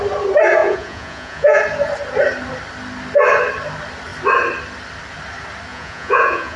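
A dog barking: about six single barks spaced unevenly, roughly a second apart.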